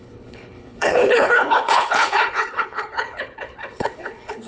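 Group of women bursting into loud laughter about a second in, with one sharp smack soon after, the laughter trailing off in rhythmic ha-ha pulses.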